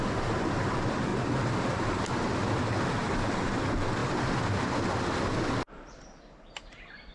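Steady rushing outdoor noise, which cuts off abruptly about six seconds in. It leaves a much quieter background with a few sharp clicks.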